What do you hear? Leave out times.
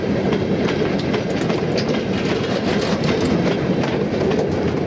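LMS Stanier Class 8F 2-8-0 steam locomotive hauling a heavy freight train, its exhaust beating rapidly as it approaches and passes.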